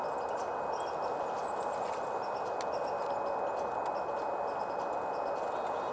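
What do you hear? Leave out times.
A steady rushing background with scattered faint, very short high chip notes from small songbirds visiting a stump feeder.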